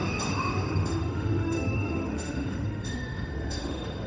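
Railroad crossing bell ringing in an even rhythm, about three strikes every two seconds, each strike leaving a ringing tone, over a steady low rumble; it sounds while the crossing gates are down for an approaching train.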